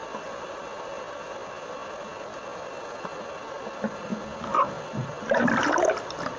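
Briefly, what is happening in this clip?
Water heard through a submerged camera.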